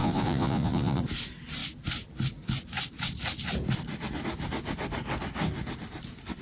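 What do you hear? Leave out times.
Colored pencil shading on paper.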